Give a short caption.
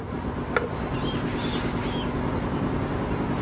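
Meat cleaver chopping raw whole chickens into pieces on a wooden chopping block: about a dozen sharp chops at an irregular pace.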